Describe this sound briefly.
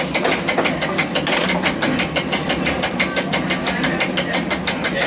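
A train running along the track, heard from inside the driver's cab. It makes a fast, steady mechanical rattle, with a few louder clunks.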